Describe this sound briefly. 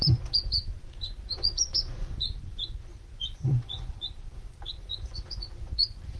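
Baby chicks peeping.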